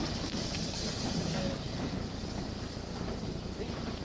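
Railway coaches rolling past close by on jointed track, with a steady rumble and wheels clicking over the rail joints.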